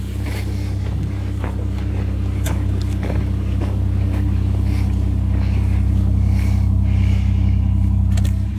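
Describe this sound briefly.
A vehicle engine idling while it warms up in the cold.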